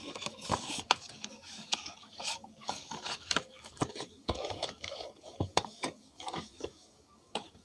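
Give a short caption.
Paper and cardboard gift packaging handled by hand.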